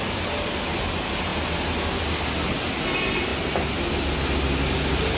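Steady rush of a fast-flowing mountain stream, with a deep rumble beneath it.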